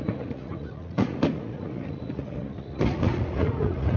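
Aerial firework shells bursting: two pairs of sharp bangs, about a second in and again about three seconds in.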